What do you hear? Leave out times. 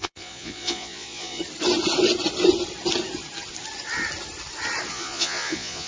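Outdoor background with scattered sharp clicks and a faint murmur.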